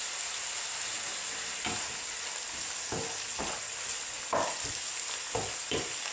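Chopped nettle, dandelion and ground elder greens frying gently in oil in a non-stick pan, a faint steady sizzle. From about one and a half seconds in, a wooden spoon stirs and scrapes them against the pan in about seven separate strokes.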